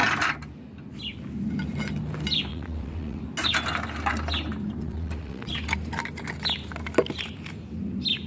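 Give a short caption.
Rusty scrap metal, pipe and wire being handled and piled onto a plastic tub: irregular clinks, scrapes and rattles, with the odd sharper knock.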